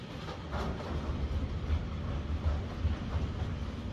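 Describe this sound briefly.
Container freight train's loaded wagons rolling steadily past: a continuous low rumble with scattered clicks of the wheels over the rails.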